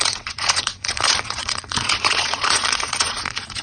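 Clear plastic cellophane packaging crinkling and crackling in irregular bursts as it is handled and pulled open.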